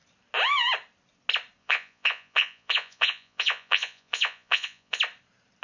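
Beat-frequency tone of a homemade BFO metal detector, heard through an amplified speaker, sweeping in pitch as a drink can is moved over the search coils: a string of short whistling chirps, each rising and falling, about three a second, stopping just before the end.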